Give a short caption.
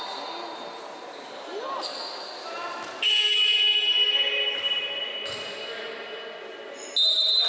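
Basketball game in an echoing gym: a dribbled ball bouncing, sneakers squeaking and players' voices during play.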